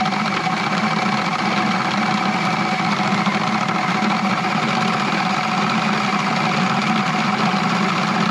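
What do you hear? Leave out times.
Milwaukee cordless drill spinning a drum drain auger, feeding its cable into a clogged kitchen sink drain: a steady motor whine.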